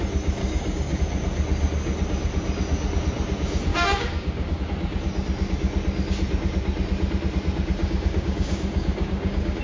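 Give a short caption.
Bajaj Pulsar 125's single-cylinder engine idling with a steady, even pulse; the owner says its auto choke is not working.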